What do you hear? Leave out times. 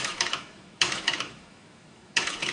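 Cylinder-arm industrial sewing machine stitching leather in short runs of a few stitches at a time, a rapid clatter that stops and starts about a dozen times.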